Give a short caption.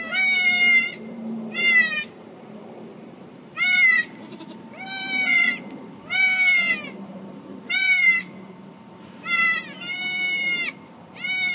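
Newborn goat kids bleating over and over.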